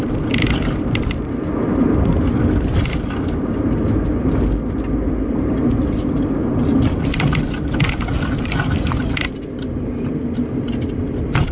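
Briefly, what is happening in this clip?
Car cabin noise while driving: a steady low road and engine rumble with frequent small clicks and rattles from the interior.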